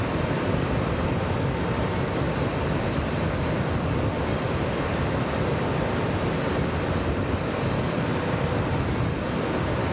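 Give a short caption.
A steady mechanical drone with a rushing noise under it, even in level throughout, with a few faint steady tones in it.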